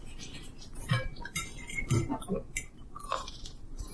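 Chewing and mouth sounds of people eating spaghetti and garlic bread, with scattered light clicks and clinks of a fork on a plate.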